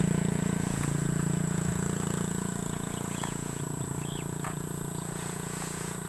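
A low engine hum that slowly fades away, with a few faint short chirps in the middle and near the end.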